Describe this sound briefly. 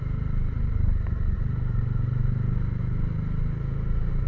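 Motorcycle engine running steadily at low speed while riding over a rough dirt road.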